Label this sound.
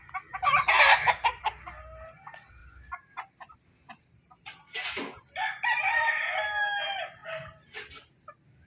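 rooster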